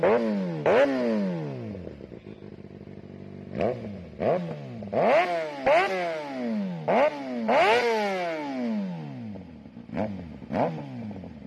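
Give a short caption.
2019 Kawasaki ZX-6R's 636 cc inline-four through an M4 GP slip-on exhaust, blipped in about a dozen sharp free revs that each fall back.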